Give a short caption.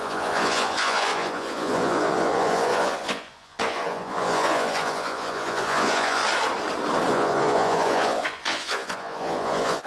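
Skateboard wheels rolling and carving around the concrete walls of an empty swimming pool, the rolling noise swelling and fading with each pass.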